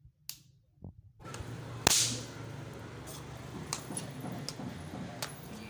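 Snap-pop novelty fireworks going off on a hard floor: a faint crack under half a second in, one loud sharp crack about one and a half seconds in, then several fainter snaps.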